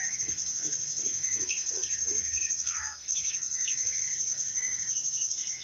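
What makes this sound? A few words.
birds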